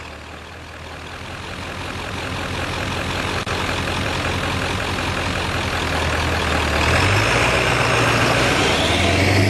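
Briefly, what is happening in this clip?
A truck's engine getting steadily louder as it approaches, its note rising and falling as it accelerates.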